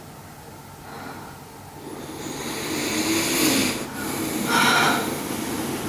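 A person breathing heavily: one long, noisy breath building over about two seconds, then a shorter, louder breath about five seconds in.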